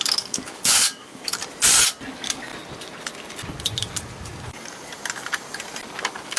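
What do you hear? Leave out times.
Hand tools and loose metal parts clinking, tapping and rattling in irregular bursts while a motorcycle's front fork and triple clamp are worked on by hand.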